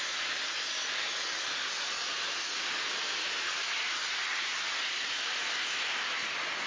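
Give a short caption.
Bulleid West Country class steam locomotive 34092 City of Wells passing close with its cylinder drain cocks open, blowing a loud, steady hiss of steam.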